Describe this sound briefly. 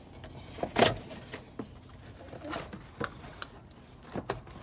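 Hand tools clicking and knocking against metal hose clamps and fittings in a car engine bay, a few sharp clicks spread out.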